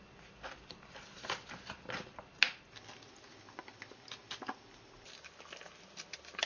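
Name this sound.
pouch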